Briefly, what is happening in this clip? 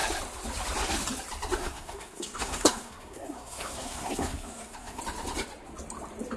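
A flock of racing pigeons cooing while they bathe in a shallow tub of water, with repeated bursts of splashing and wing flutters.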